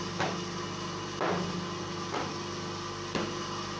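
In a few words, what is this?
rag slap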